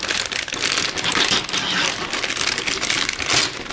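Clear plastic polybag of model-kit parts crinkling as it is handled and worked at to open it. Irregular rustles, loudest about a third of the way in and again near the end.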